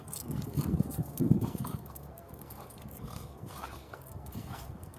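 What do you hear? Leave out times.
Dogs, standard poodles, running and play-fighting on a grassy path.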